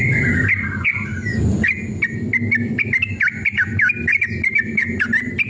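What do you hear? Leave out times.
Yellow-vented bulbul singing long runs of rapid chattering notes.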